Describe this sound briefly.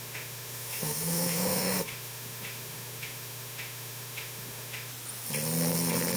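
Nine-week-old Boxer puppy snoring in its sleep.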